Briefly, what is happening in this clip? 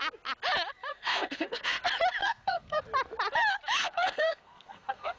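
High-pitched human laughter in quick bursts.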